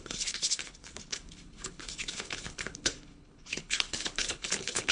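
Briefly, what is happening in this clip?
A deck of oracle cards being hand-shuffled.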